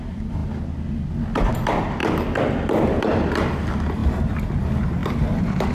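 A person clapping, about eight claps at roughly three a second, each ringing briefly off the hall's walls. Fainter ticks and a low steady hum follow.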